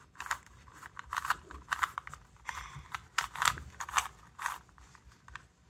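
A plastic 3x3 Rubik's-style cube being turned by hand, its layers clicking and clacking in quick, irregular runs of turns.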